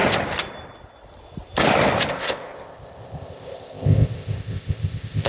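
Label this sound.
shotgun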